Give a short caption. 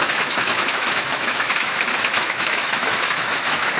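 Heavy rain mixed with hail pelting the ground, a loud, steady hiss of countless small impacts.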